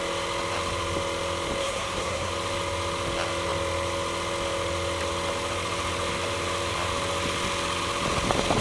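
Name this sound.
aircraft engine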